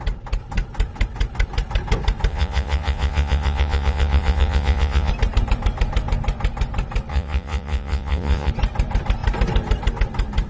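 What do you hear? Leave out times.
Engine running with a steady, rapid chug.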